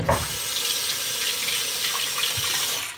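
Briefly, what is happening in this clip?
A couple of sharp knocks as something is set down in a kitchen sink.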